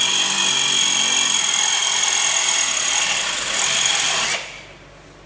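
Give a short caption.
Power drill boring through the Jeep Wrangler JK's sheet-metal body, opening a 3/8-inch guide hole out to 1/2 inch for a rivet nut. It runs in bursts with a couple of short stops.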